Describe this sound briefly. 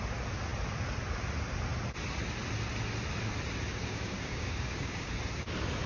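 Steady rushing outdoor background noise with a low rumble.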